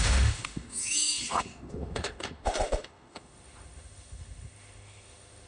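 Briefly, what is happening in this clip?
A loud rushing burst of noise.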